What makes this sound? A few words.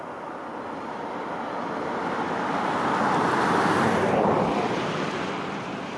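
car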